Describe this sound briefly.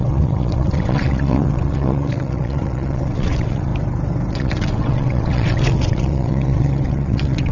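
Steady low rumble of wind and water around an outrigger fishing boat at sea, with scattered light knocks.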